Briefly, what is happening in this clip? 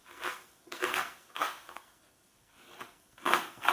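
Metal spoon scraping leftover raw chum salmon flesh off the backbone and skin against a wooden cutting board, in about a dozen short, irregular scraping strokes.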